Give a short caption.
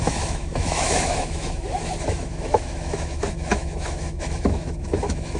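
Car engine running, heard from inside the cabin.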